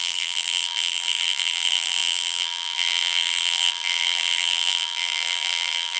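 Bowl gouge cutting the inside of a very hard, dried pecan bowl spinning on a wood lathe: a steady hissing shear, broken by several short gaps as the tool lifts between passes. A thin steady whine runs underneath.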